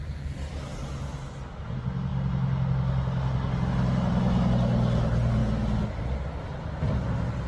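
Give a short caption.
Highway traffic noise: heavy trucks and cars passing.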